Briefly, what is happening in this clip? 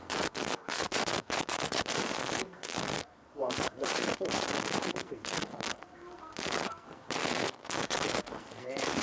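Pop-up tent's nylon fabric and spring frame crackling and rustling as it is handled and bent for folding, in quick irregular clusters of sharp crackles with brief gaps between them.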